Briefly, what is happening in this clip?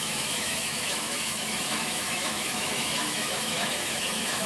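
Steam locomotives standing at rest, letting off a steady hiss of steam.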